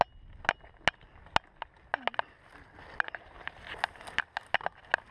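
Mountain bike clattering over a rough dirt trail: a run of sharp, irregular clicks and knocks from the frame and components, with a faint hiss of tyres on the dirt in the second half.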